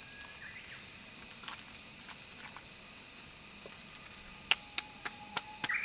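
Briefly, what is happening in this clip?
A steady, high-pitched drone of insects.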